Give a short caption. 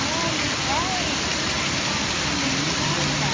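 Waterfall pouring into a pool, a steady rushing splash, with people's voices murmuring behind it.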